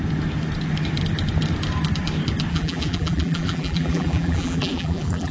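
A rapid, even ticking, about eight ticks a second, starts about half a second in and runs for about three seconds over a low steady outdoor rumble. A few scattered clicks and rustles follow near the end.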